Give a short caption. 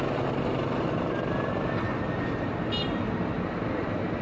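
Boeing 737 jet airliner's engines running at taxi power.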